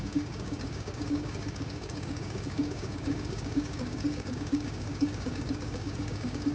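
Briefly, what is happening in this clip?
A car driving on a gravel road, heard from inside the cabin: the engine runs steadily with a pulsing low drone, and frequent sharp ticks and knocks come from the tyres on loose gravel.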